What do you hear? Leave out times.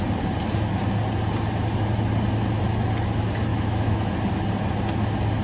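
Steady low hum of an idling car heard inside its cabin, with faint chewing sounds over it.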